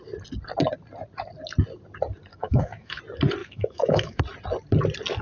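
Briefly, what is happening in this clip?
Two people chewing and lip-smacking on mouthfuls of egg curry and rice in irregular wet clicks, with squelches of rice being mixed by hand.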